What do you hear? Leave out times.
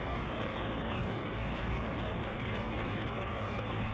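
Irvine 53 two-stroke glow engine of a Wot 4 Mk3 model plane running in flight, heard from a wing-mounted camera under heavy wind rush.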